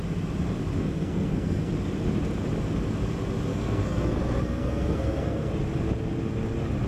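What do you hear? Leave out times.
Motorcycle engine heard from the rider's own bike while riding.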